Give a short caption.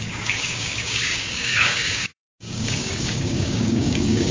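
Water from a garden hose spraying and splashing onto a wet dog's coat and the concrete underneath, a steady hiss.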